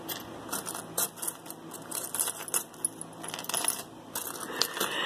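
Metal earrings clinking and jingling against each other as they are picked through and handled: a run of quick, light clicks, with a longer rattle near the end.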